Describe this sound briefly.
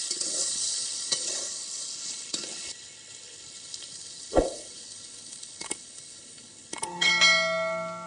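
Potatoes and spices sizzling as they fry in a pan, stirred with a spatula that clicks and scrapes against the pan.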